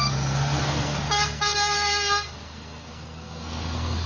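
A passing truck sounds its horn: a short toot at the start, then one steady blast of about a second, over the drone of heavy diesel truck engines.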